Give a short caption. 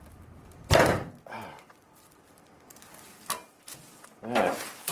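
A VW bus Safari window being taken apart by hand: the metal frame and glass pane knock and scrape against each other and the bench as the glass is worked out of the frame.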